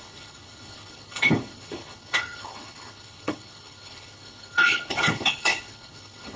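Clinks and knocks of a glass cooking-oil bottle being handled and set down on a kitchen counter: a few single clinks, then a quick cluster of sharper clinks about four and a half seconds in, the first of them ringing briefly.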